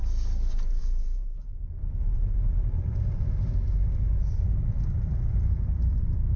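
Car driving, heard from inside the cabin: a steady low rumble of engine and road noise, with a brief dip about one and a half seconds in.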